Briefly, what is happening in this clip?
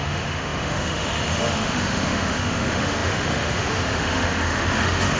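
Steady city road traffic noise: a continuous low hum of vehicles with no distinct events.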